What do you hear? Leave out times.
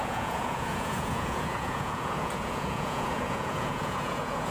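Steady, loud running noise of a moving Mumbai non-AC suburban local train, heard from its open doorway: wheels clattering on the rails, with a long-distance express passing on the next track.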